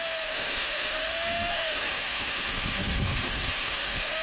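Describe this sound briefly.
Angle grinder with a red abrasive disc grinding rust off a steel rod.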